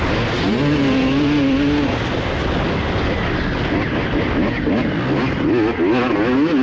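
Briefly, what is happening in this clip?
A 2006 Honda CR250R's two-stroke single-cylinder engine runs hard on the move. The revs rise and fall over and over as the throttle is worked, with a few short stretches held steady.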